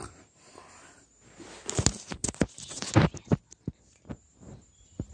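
Handling noise from a phone being picked up and moved: a quick, uneven run of thumps, knocks and rubs against its microphone, starting about two seconds in, with the loudest knock near the end.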